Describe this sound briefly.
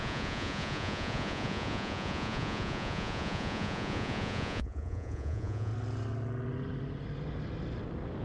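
Supercharged V8 engines of a Magnuson-supercharged Camaro SS and a Hellcat at wide-open throttle in a highway roll race, heard from a camera outside the car.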